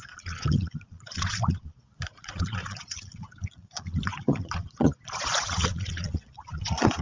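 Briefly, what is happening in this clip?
Water lapping and trickling against a small wooden boat's hull, with wind buffeting the microphone in uneven gusts.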